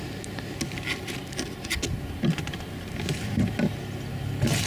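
Footsteps crunching through dry leaf litter and small twigs on a woodland floor, about eight uneven steps.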